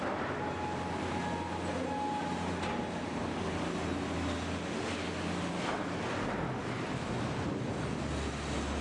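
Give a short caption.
Large wheel loader's diesel engine running steadily under load while it clears blasted rock in a tunnel, the sound echoing off the tunnel walls.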